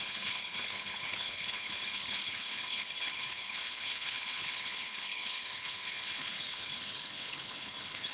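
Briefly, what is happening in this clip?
Vintage Märklin H0 model trains running on stamped-metal M-track, a continuous rattling clatter of wheels over the rails with a faint steady hum underneath.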